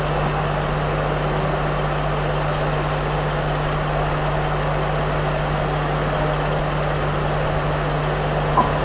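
Steady background noise with no speech: an even hiss over a low, constant hum, with one small tick near the end.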